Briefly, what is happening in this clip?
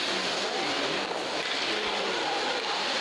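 Arena crowd noise during an ice hockey game: a steady din of many voices.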